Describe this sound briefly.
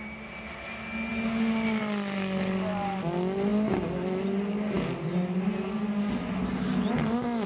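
Rally car engine revving hard as the car is driven through corners.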